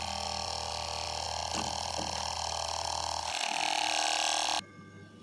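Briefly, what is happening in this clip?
Small 12 V DC motor running steadily, spinning a washing-machine drain-pump motor used as a generator.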